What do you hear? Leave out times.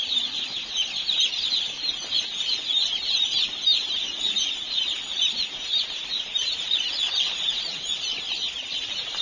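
A large flock of baby chicks peeping all at once: a dense, unbroken chorus of many high-pitched short chirps.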